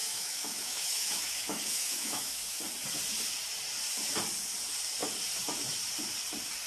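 Diced onion and capsicum sizzling with a steady hiss in a kadai over lowered heat, with irregular scrapes and knocks as a spatula stirs them against the pan.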